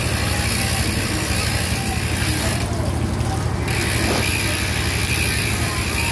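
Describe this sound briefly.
Trek X-Caliber mountain bike's rear hub ratcheting as the wheel spins on a stand while the crank is turned by hand.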